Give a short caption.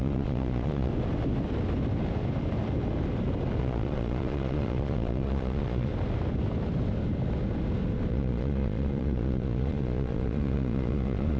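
Yamaha MT-07's 689 cc parallel-twin engine running at speed on the road, mixed with steady wind rush on the camera microphone. The engine note drifts slowly up and down.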